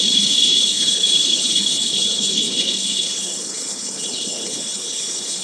Parque da Cantareira - Núcleo do Engordador - Represa
register of activity